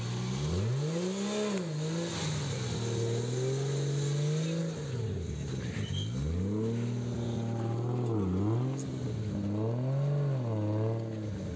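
Toyota Mk4 Supra's straight-six engine being revved in the stand about five times, its pitch climbing and dropping back with each rev.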